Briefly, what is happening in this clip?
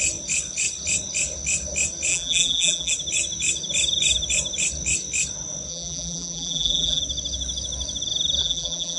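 Night insect chorus of crickets and other chirping insects: a steady high-pitched cricket trill.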